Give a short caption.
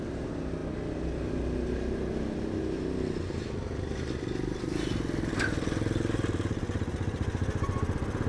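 Street traffic: motor vehicle engines running and passing.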